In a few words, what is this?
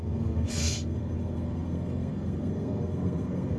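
car interior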